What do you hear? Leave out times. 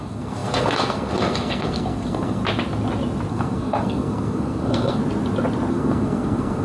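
A person drinking from a plastic cup in long swallows, close to the microphone: liquid and swallowing sounds with a few short clicks scattered through.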